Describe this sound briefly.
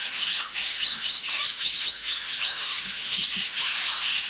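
A flock of orange-cheeked parrots calling: a dense, continuous chatter of many short, overlapping squawks and chirps.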